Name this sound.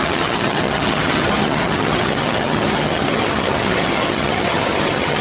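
ocean waves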